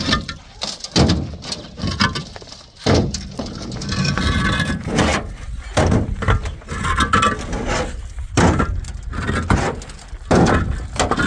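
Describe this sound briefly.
Hollow concrete blocks knocking and scraping against each other and on a metal pickup bed as they are handed down and stacked, in irregular clacks, a few of them sharp and loud.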